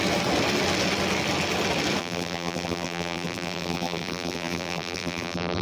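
Loud, steady din of foundry machinery running, with no single source standing out; it shifts a little near the end.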